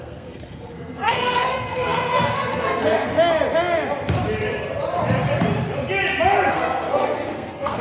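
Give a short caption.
Sounds of a basketball game echoing in a large gym: voices calling and shouting across the hall, with a basketball bouncing and knocking on the hardwood floor now and then.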